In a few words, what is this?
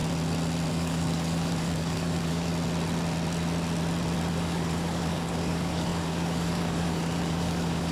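motor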